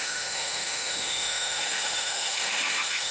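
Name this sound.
rotary tool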